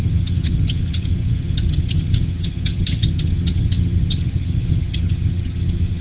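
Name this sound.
keyboard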